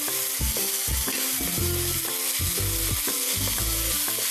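Shrimp and vegetable fried rice sizzling steadily in a frying pan as a wooden spatula stirs and scrapes it. This is the mixing stage, once the soy sauce has caught and scorched onto the pan.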